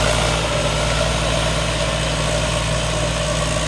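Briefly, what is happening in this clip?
Rice combine harvester's engine and threshing machinery running steadily under load as it drives through and cuts standing rice.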